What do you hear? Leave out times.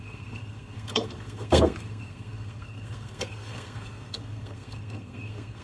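Scattered light metallic clicks and knocks as a new wheel stud is handled and pushed into the front wheel hub, with the stud not seating easily, over a steady low hum.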